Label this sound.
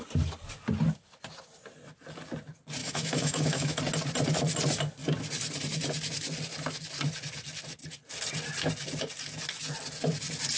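scrubbing brush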